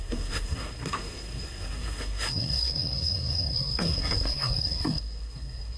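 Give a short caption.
A machete chopping into a wooden log.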